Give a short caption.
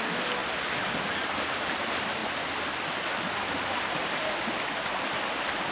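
Whitewater river rapids rushing steadily, a loud, even roar of water.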